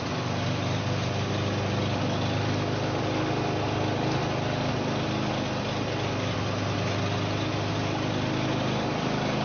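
A heavy motor vehicle's engine running with a steady low rumble.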